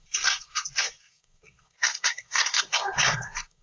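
Stickerless 3x3 speed cube being turned fast during a solve: quick runs of sharp plastic clicks as the layers snap round, with a pause of about a second before a longer run of turns.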